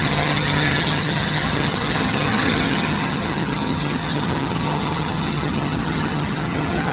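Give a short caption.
Road traffic noise: vehicle engines running and passing, a continuous low hum that swells and fades.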